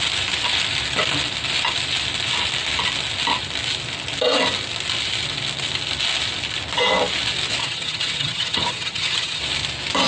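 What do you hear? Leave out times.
Fried rice and egg sizzling in a cast-iron pan with a steady hiss, while a metal spoon and fork stir and scrape it, giving repeated scrapes and clinks against the pan.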